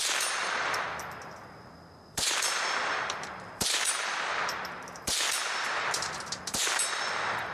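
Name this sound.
rifle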